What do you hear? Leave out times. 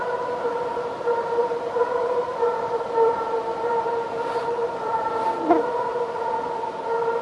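Russian hounds giving voice on a hare's trail at a distance: a drawn-out, wailing howl that runs on almost without a break, shifting a little in pitch now and then.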